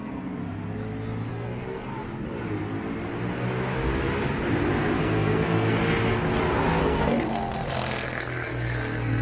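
Cars accelerating hard down the street in a street race, the engines rising in pitch and loudness as they approach. They are loudest about seven and a half seconds in as they pass close by, then pull away.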